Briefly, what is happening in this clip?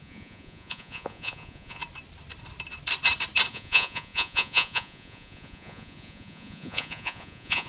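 Sharp metallic clicks and taps from hand tools working on an e-bike's rear hub-motor axle.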